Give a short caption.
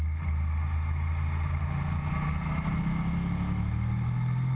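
Onboard sound of a 2009 Yamaha R1's crossplane inline-four engine ridden hard on track.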